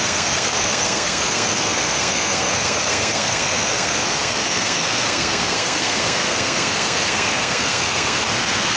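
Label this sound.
waterfall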